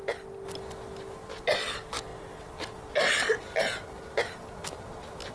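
A young woman crying, with a string of short, sharp sobbing breaths, the loudest a quick cluster about three seconds in, over a steady held tone.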